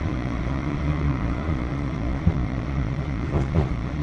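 Inside a Bombardier Flexity 2 tram running between stops: a steady rumble of wheels and running gear under a constant low hum. There is a sharp knock about two and a half seconds in and a couple of brief rattles near the end.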